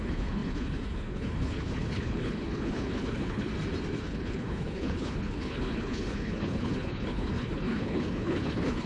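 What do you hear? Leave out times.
Norfolk Southern mixed freight train's tank cars and hoppers rolling past close by: a steady, loud rumble with the clickety-clack of steel wheels over the rail joints.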